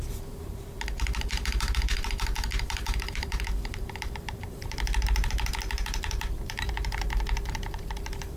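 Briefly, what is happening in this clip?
Typing on a Kbdfans Anode aluminium keyboard with lubed KTT Wine Red linear switches, an aluminium plate and o-ring gasket mounting.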